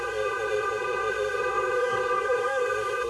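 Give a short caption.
A car horn sounding continuously.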